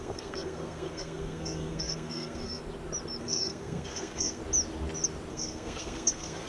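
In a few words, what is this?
kingfisher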